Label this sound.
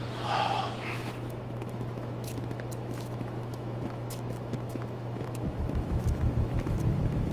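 background music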